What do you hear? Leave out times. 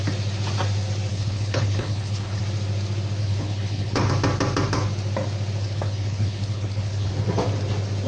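Chickpeas and spinach sizzling in a nonstick frying pan while a wooden spatula stirs and scrapes through them.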